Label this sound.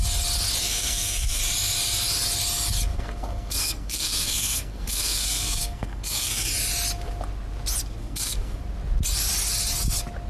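spray can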